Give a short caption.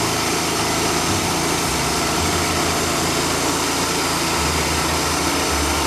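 Wood-Mizer LT40 band sawmill running under load, its engine and band blade sawing steadily through an oak cant.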